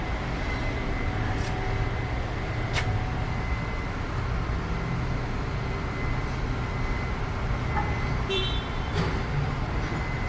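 Street traffic: a steady rumble of passing road vehicles, with a few faint clicks and a brief high tone about eight and a half seconds in.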